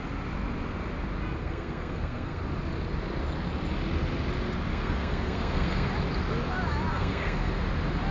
Erling Rd., Xiaogang Dist. - on the Road
Traffic Sound, Traditional Market